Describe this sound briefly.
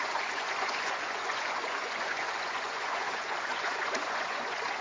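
Shallow creek water running over rock, a steady, unbroken rushing babble.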